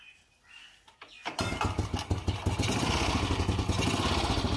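Royal Enfield Bullet 350 Electra 5-speed single-cylinder engine starting about one and a half seconds in, then running with a loud, rapid exhaust beat. It exhausts through the stock silencer with its internal mesh removed, so it flows freely.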